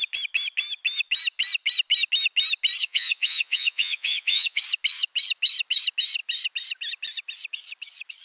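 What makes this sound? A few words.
osprey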